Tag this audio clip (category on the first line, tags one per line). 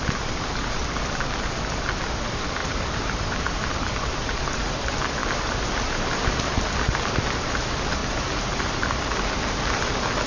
Soundscapes > Nature
drizzle
drizzling
drizzly
nature
Phone-recording
rain